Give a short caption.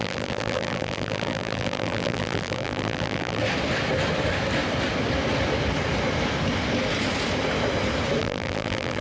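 Loaded freight wagons of a Class 66-hauled train rolling past close by: a steady, loud noise of wheels running over the rails, with a constant tone held underneath it.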